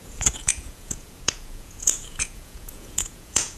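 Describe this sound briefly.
Close-miked wet mouth sounds.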